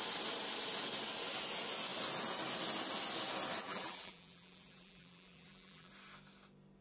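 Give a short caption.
Oxygen-propane brazing torch flame running as a steady loud hiss while it heats a copper pipe joint to a cherry-red glow for brazing.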